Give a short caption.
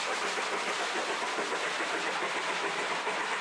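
Steam locomotive working a passenger train past.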